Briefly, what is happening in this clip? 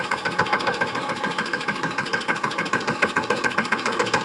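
Small tractor's diesel engine running at low revs with a steady, even chugging as it pulls off towing a hitched thresher.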